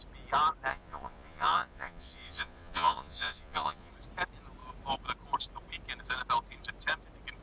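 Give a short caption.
Speech: a person talking without a break, in the quick rise and fall of news-report delivery.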